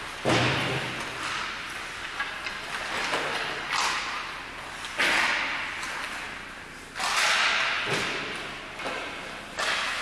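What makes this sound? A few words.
thuds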